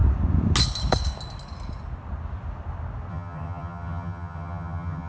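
A thrown disc strikes the chains of a metal disc golf basket about a second in, setting off a bright jangling ring that fades over about a second. Wind rumbles on the microphone throughout.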